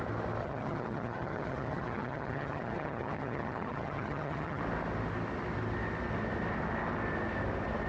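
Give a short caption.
Helicopter rotor beating steadily.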